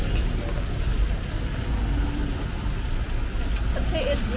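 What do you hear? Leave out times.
Street ambience of traffic on a wet road.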